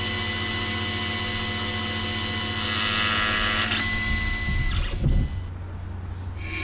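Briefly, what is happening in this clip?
Sherline milling head's motor running with a steady hum while a stepper-driven CNC rotary table indexes a brass blank for cutting ratchet teeth.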